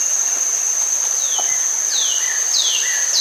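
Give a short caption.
Woodland insects keep up a steady high-pitched trill throughout.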